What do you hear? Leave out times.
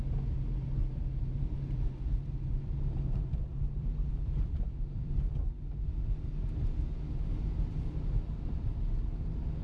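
Steady in-cabin driving noise of a car on a wet road in heavy rain: a low engine-and-road drone with the hiss of tyres on wet pavement and falling rain.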